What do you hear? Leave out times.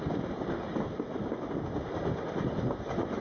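Passenger train coaches running along at speed, heard from an open window beside the carriage: a steady rumble and rush of wheels on rails, with many short clicks and clatters from the track.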